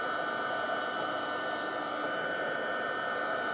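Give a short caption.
Electric heat gun running steadily.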